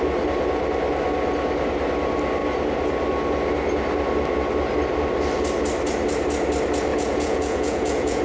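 Vintage CFL diesel locomotive engine idling: a steady hum with a pulsing low end. A fast, regular ticking of about five per second joins about five and a half seconds in.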